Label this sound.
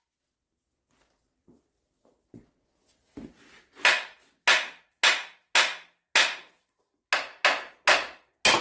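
impact wrench, cutting torch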